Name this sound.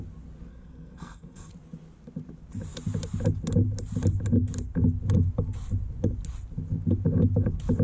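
spray can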